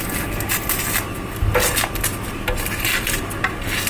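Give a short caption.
Fingers peeling the charred skin off roasted red peppers: faint, scattered light clicks and rustles of skin and plastic being handled.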